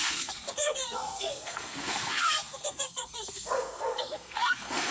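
Water splashed by hand in a shallow inflatable kiddie pool, several splashes in a row.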